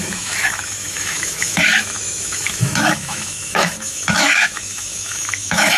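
A spatula stirring thick white-sauce penne in a pan: about six separate scrapes and knocks against the pan, a second or so apart.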